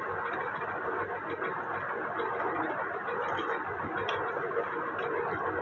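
Steady hiss of room noise with a few soft clicks of a spoon against a plate as someone eats noodles.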